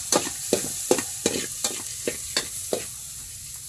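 A spoon scraping and knocking against an aluminium pot while stirring, in a steady rhythm of about three strokes a second, with garlic and onion sizzling in hot oil underneath.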